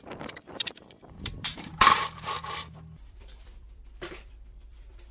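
Greenworks cordless drill driving screws into a chipboard base: a few clicks and knocks, then the drill motor whirs for about two seconds, with a louder harsh burst partway through as the screw is driven. A low steady hum follows near the end.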